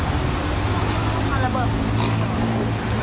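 Street traffic noise with a steady low hum, and faint voices about one and a half seconds in.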